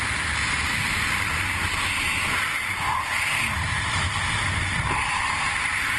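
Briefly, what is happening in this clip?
Skydiving freefall wind rushing over the camera's microphone.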